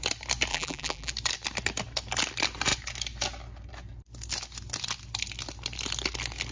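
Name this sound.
plastic wrapper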